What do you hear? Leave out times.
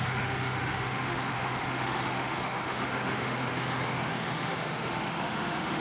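Diesel engine of a Scania truck tractor unit running with a steady low hum as it rolls slowly past.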